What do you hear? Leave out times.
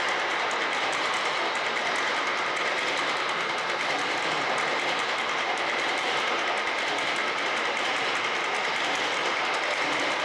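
Percussion trio playing objects on a tabletop, making a dense, continuous rattling noise with no pauses or accents.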